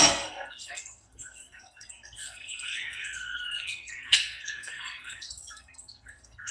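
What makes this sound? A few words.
screwdriver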